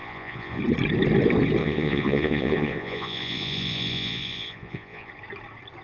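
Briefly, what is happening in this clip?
Scuba diver breathing through a regulator underwater: a soft hiss on each inhale.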